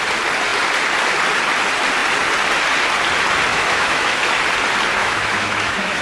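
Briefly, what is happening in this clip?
A group of people applauding with steady clapping.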